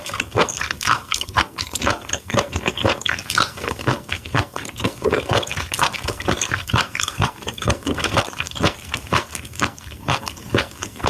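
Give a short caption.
Close-miked chewing of raw spoon worm: a quick, steady run of crisp, wet crunches and clicks.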